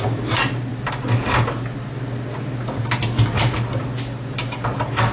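Scattered clicks and light knocks as RCA plugs and a SCART adapter are pushed into and worked in the jacks on the back of a metal-cased satellite receiver.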